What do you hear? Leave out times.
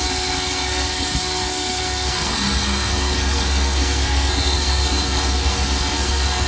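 A home-made CNC milling machine is cutting an aluminium block with a carbide end mill. The spindle runs steadily and the cut gives a continuous hiss.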